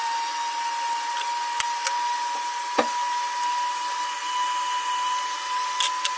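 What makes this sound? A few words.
power tool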